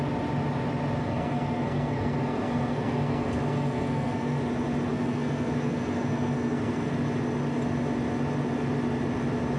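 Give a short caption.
A heavy machine running steadily and loudly, a constant drone with a low hum that pulses evenly and higher steady tones above it.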